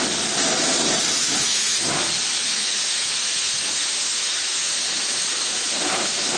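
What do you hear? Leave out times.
Gravity-feed spray gun hissing as it sprays paint onto an RC car body.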